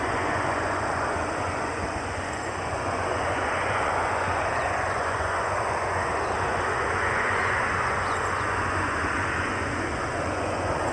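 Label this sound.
jet engine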